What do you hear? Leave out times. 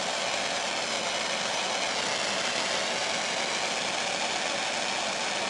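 Steady hiss of a handheld gas torch's blue flame, heating a copper ring terminal on heavy-gauge battery cable to flow solder into the joint.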